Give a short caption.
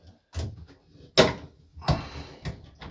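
Irregular knocks, clicks and scraping from hands and tools working at a sheet-metal breaker panel while the new aluminium service cable's conductors are fitted into the lugs.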